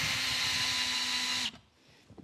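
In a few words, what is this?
cordless drill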